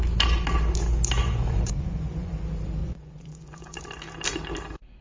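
A batch of small balls rolling down a carved wooden marble-run track with wavy grooves: a steady rumble with sharp clicks as they knock against each other and the groove walls. The rumble stops about three seconds in, leaving a few scattered clicks as the balls settle in the curves.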